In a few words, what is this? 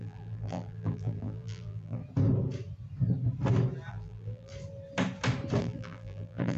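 rooster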